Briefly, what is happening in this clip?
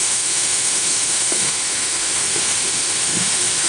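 Steady, even hiss with a few faint soft ticks, from running water or a facial steamer.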